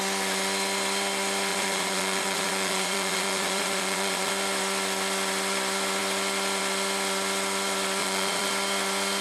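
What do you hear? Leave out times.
Stihl 066 two-stroke chainsaw running at full throttle, ripping a cedar log lengthwise in a chainsaw mill, its pitch held steady under load.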